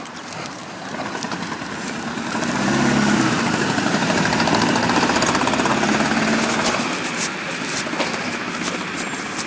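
A motor vehicle driving past, its engine swelling over a few seconds, loudest around the middle, then fading away.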